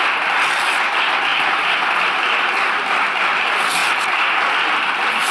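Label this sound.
applause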